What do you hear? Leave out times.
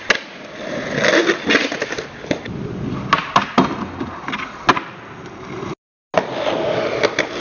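Skateboard tries at a wooden grind box with a metal edge, shown in three cut-together takes. Wheels roll on concrete, the tail pops with sharp clacks, the trucks grind along the box's metal edge, and the board slaps down on landing.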